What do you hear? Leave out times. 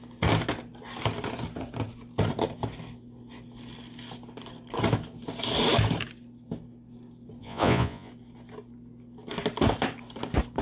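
Cardboard backing card of a toy blister pack being torn and peeled away from its plastic blister by hand, with paper tearing and plastic crinkling.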